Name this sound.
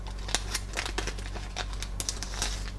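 foil wrapper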